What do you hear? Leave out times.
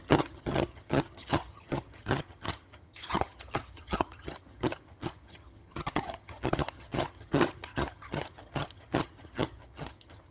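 A person biting and chewing a crunchy food close to the microphone.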